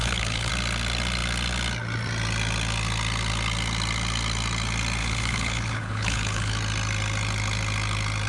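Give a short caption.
Farm tractor's diesel engine running steadily as the tractor drives along, with a deep, even drone and a few brief dips in level.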